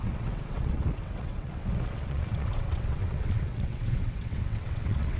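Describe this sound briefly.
Steady rumble of a moving vehicle, mixed with wind buffeting the microphone.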